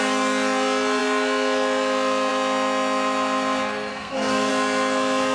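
Custom hockey goal horn sounding a loud, steady chord of several tones: one long blast, a short break about three and a half seconds in, then a second long blast.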